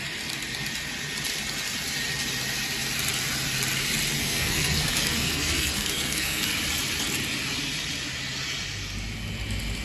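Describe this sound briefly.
N-gauge model train running on the layout: a steady rolling hiss of wheels on rail with a low motor hum.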